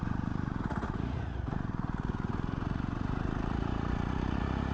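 Jawa 42 motorcycle's single-cylinder engine running under way, the exhaust pulsing steadily. The note dips briefly about one and a half seconds in, then holds steady.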